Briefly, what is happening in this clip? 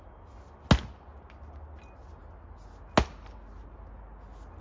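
Axe striking and splitting firewood.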